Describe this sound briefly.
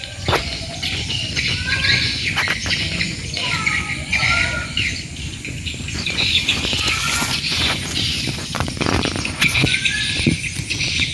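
Birds calling with short whistled notes over a dense, steady insect chorus.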